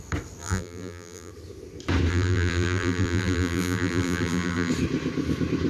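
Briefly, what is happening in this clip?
Three quick, sharp knife chops on a wooden cutting board.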